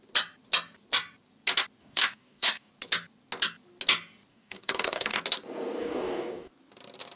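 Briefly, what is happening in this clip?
Small magnetic balls clicking sharply as they snap onto one another, in quick runs of clicks, with a few longer stretches of softer rattling as the balls are shifted and rolled about.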